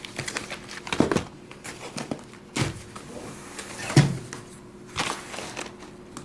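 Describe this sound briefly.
Shrink-wrapped trading-card hobby boxes being handled and set down on a table: several soft knocks as the boxes are placed and stacked.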